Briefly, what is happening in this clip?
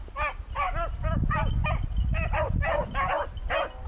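A pack of beagles baying: many short, overlapping calls in quick succession that run on without a break.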